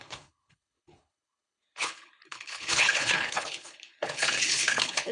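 A few light clicks, then two stretches of dense clinking and rattling of small hard household objects, the second starting near the end.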